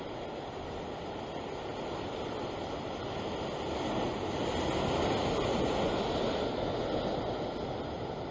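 Ocean waves washing and breaking against the rocks, with wind buffeting the microphone; the wash swells about four seconds in and eases off again.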